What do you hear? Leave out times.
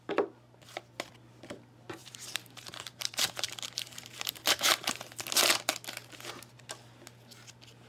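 Foil trading-card pack being torn open by hand.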